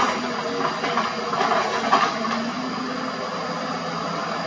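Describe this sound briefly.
Heavy diesel engines of dump trucks and a Hyundai 220 excavator running steadily.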